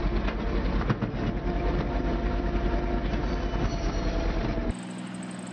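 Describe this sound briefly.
Firewood-processing machinery running steadily on an engine.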